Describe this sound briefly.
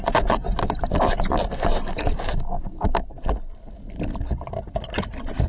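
Underwater sound picked up by a diver's camera: muffled water swishing and rushing as the diver moves.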